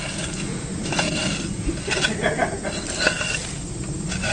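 Wood fire crackling and hissing in an anagama kiln's firebox, with scattered sharp clicks and a few scrapes as a brick is handled at the opening.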